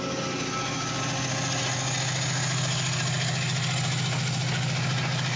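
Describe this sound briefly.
A Class 68 diesel-electric locomotive runs past hauling coaches.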